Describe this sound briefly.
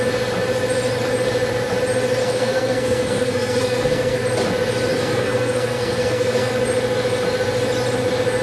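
Shinpung SP-630 rice-cake encrusting machine running steadily as it forms cream-cheese-filled chapssaltteok: a constant motor hum with a steady mid-pitched tone and a faint regular ticking.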